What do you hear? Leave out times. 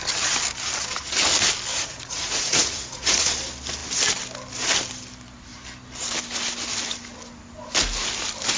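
A steel spade digging out horseradish roots: repeated scraping, crunching strokes of the blade in soil and dry leaves.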